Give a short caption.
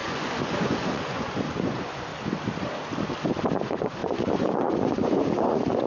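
Wind buffeting the microphone over sea water washing against a concrete pier block.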